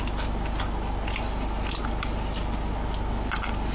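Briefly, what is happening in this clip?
Small, irregular clicks and taps from fingers handling a plastic edible gel pen and candy pieces.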